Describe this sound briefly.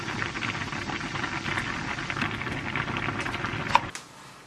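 A pot of kimchi sujebi (hand-torn dough soup) boiling hard, a steady bubbling with small pops.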